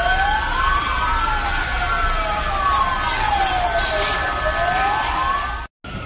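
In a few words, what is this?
siren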